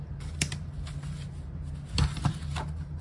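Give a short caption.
Small desk-work handling sounds: scattered light taps, clicks and rustles over a low steady hum.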